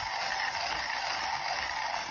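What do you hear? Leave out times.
Comandante C40 Mk4 hand coffee grinder with steel Nitro Blade conical burrs grinding coffee beans at a fine four-click setting.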